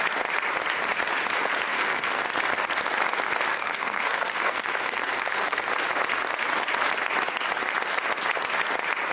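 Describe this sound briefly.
Audience applauding steadily and continuously.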